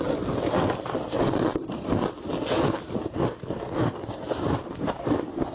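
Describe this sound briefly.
Soft freezer frost being bitten and chewed close to a microphone.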